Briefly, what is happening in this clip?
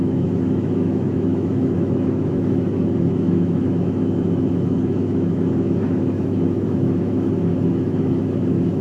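Steady, unchanging hum of a running electric motor.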